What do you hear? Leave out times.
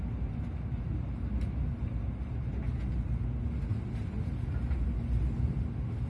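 Steady low rumble of a train running, heard inside the passenger car, with a faint hum and a few light clicks.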